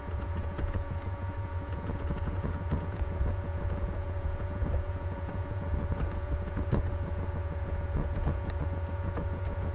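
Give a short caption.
Computer keyboard typing: quick, irregular key clicks, over a steady low electrical hum and rumble.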